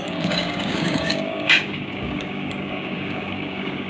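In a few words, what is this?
sewing machine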